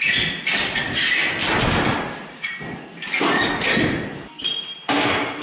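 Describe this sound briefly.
Roll-over tarp on a grain end-dump trailer being cranked shut by hand: a quick, uneven run of rattles and clanks from the crank and tarp bows.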